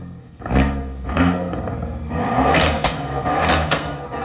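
Hyundai i30N's turbocharged 2.0-litre four-cylinder revved through a custom valved exhaust with the mid-resonator deleted: two short blips, then a longer rev broken by a string of sharp pops and cracks on the overrun.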